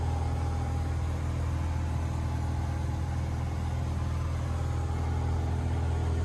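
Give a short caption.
Single-engine light aircraft's engine and propeller, heard inside the cabin: a steady, loud drone in cruise flight.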